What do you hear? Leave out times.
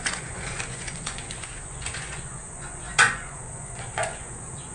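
Seasoning granules being shaken from a crinkling sachet into a pot.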